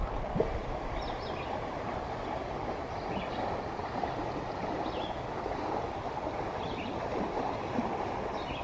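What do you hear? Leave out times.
Creek water flowing steadily, the stream running high after days of rain.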